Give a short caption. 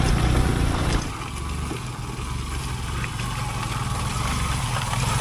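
A motor vehicle's engine running on the move.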